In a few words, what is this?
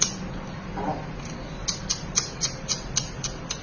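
chicken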